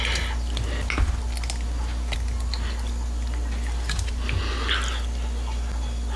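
Knife working through ballistic gelatin and fingers pulling a fired bullet free: soft, wet squishing with small scattered clicks, and one sharper click about half a second in. A steady low hum runs underneath.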